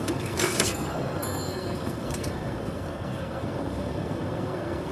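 Outdoor street-stall ambience: a murmur of voices over a steady background hum, with a few sharp clinks of metal utensils about half a second in and again around two seconds in.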